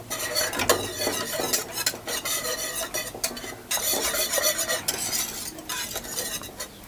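Wire whisk stirring thick barbecue sauce in an enamelled cast-iron pot to melt a piece of butter into it: a steady wet swishing with the wires ticking and scraping against the pot, growing into a quick flurry of clicks near the end.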